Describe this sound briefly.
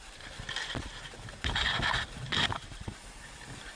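Sailcloth and lines being handled at a sailboat's bow: rustling and scraping.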